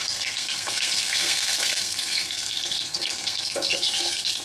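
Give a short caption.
Pointed gourds (potol) sizzling and crackling in hot mustard oil in a kadai, with a few knocks and scrapes of the spatula against the pan as the fried gourds are lifted out.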